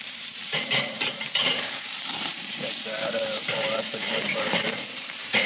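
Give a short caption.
Fatty beef burger patties sizzling steadily on a grate over hot charcoal as they are flipped, with a few short clicks and scrapes from turning them against the metal grate.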